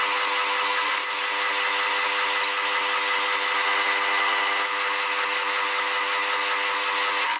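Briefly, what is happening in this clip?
Metal lathe running with a 7.8 mm drill bit boring a pilot hole for an 8 mm reamer into an aluminium workpiece held in a four-jaw chuck.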